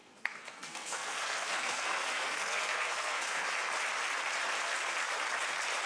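Audience applauding, starting suddenly a little under half a second in and holding steady.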